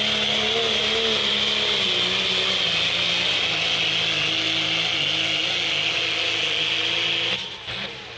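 Diesel pickup truck engine at full throttle under heavy load, pulling a weight-transfer sled, with a strong high hiss over it. Its pitch sags slowly as the load builds. Near the end it lets off and the sound drops away suddenly.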